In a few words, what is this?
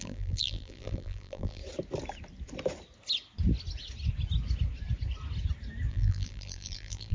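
rooster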